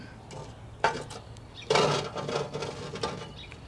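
Metal tongs lifting charcoal briquettes and setting them on the lid of an 8-inch cast-iron Dutch oven. There is a short clink about a second in and a louder, longer scraping clatter around two seconds in.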